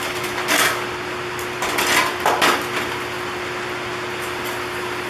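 Metal handling clatter: vise-grip locking pliers are unclamped from a tin-can stove and set down on the bench, with a few short rattles and two sharp clicks about two and a half seconds in. A faint steady hum runs underneath.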